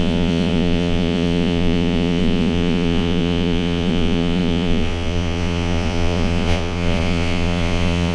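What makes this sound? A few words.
race car engine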